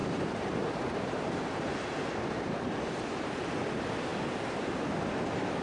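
Steady wash of sea surf and wind, an even noise that holds level throughout.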